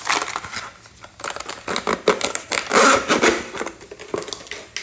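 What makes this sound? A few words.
zipper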